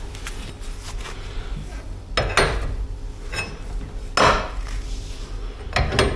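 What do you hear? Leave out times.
Steel winding bars clinking and knocking against the winding cone of a garage door torsion spring as the spring is unwound bar over bar under heavy tension, with smaller taps and scrapes between.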